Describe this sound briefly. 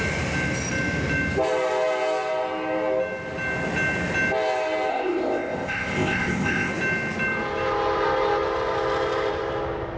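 Diesel passenger locomotives' air horns sounding a series of chord blasts, some short and one long, over the rumble of passing trains and wheels on rail.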